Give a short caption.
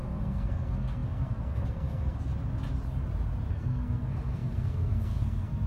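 Onboard a VDL DB300 Wright Gemini 2 double-decker bus under way: the diesel engine's low drone, its note rising and falling with the bus's speed, with interior rattles.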